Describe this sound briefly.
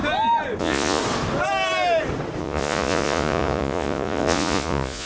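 Fireworks going off overhead: a steady run of bangs and crackling, with people's short exclamations over them.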